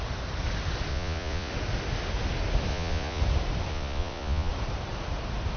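Wind buffeting the microphone with an uneven low rumble, over the steady hiss of surf on the beach.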